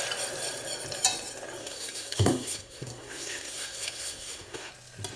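Stirring in a stainless steel saucepan as soy milk is poured into a hot flour-and-margarine roux, the utensil scraping and clicking against the pot while the mixture is worked smooth. One louder knock against the pot comes about two seconds in.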